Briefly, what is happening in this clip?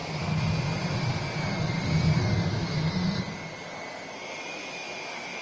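Several handheld electric hair dryers running at once, blowing onto cloth: a steady rushing of air with a thin motor whine that wavers slightly in pitch. The rush swells in level a few times.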